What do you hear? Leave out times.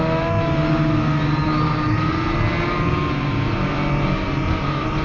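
Several sport-bike engines running together at road speed, a dense mix of engine notes drifting slowly in pitch.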